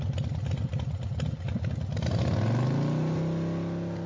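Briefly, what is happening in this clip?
A motor vehicle engine running with a rapid, rough pulse.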